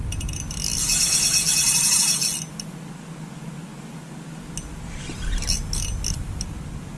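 Fishing reel ticking rapidly for about two seconds, then a few short clicks, while a fish on the line is played on a bent spinning rod; low handling rumble underneath.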